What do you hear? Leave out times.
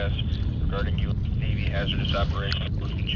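Steady wind rumble on the camera microphone on open water.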